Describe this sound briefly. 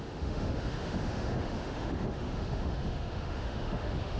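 Heavy ocean surf breaking and washing over shoreline rocks, with strong wind buffeting the microphone.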